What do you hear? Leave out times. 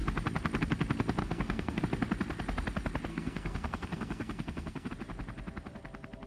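Aircraft noise heard from on board.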